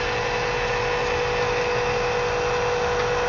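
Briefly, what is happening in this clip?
Tesvor X500 robot vacuum's motors running with a steady whine and hiss as it returns to its charging dock in recharging mode.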